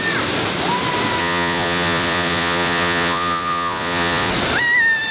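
Waterfall rushing steadily. Over it come four short, held high tones, the last one, about five seconds in, the loudest, each dropping in pitch as it ends.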